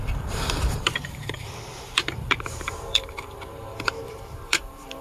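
Scattered sharp plastic clicks and snaps, about six over a few seconds, as the lawnmower carburetor's plastic primer-bulb housing is handled and pried at to work the cracked primer bulb loose.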